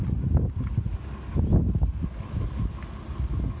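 Wind buffeting the microphone over the steady idle of a 1963 Ford Falcon's 144 cubic-inch inline six.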